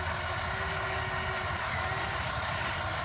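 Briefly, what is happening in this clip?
Huina 580 RC excavator's electric motors whining steadily as the arm and bucket dig mud.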